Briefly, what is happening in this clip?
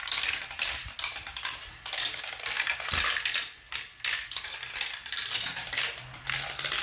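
Marbles clicking and rattling in quick, irregular succession as they roll and drop through the plastic tracks, spirals and tubes of an elevator marble run.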